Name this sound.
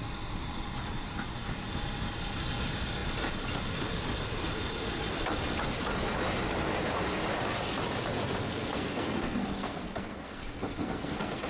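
steam train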